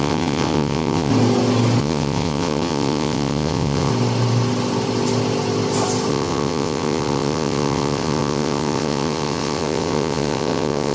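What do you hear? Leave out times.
Landscapers' power equipment engine running steadily.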